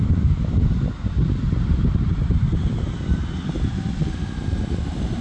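Low, steady rumble of a heavy truck's diesel engine hauling a loaded container trailer at crawling speed, with a car driving past close by at first.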